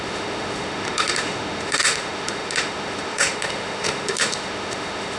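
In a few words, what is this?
screwdriver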